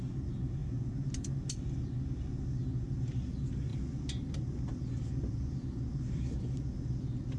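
A steady low droning hum throughout, with a few short sharp metallic clicks of a breaker bar and socket working on a brake caliper bolt.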